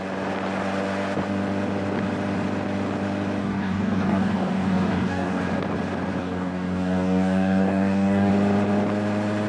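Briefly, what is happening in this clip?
An engine running steadily, its pitch rising and falling gently a few times.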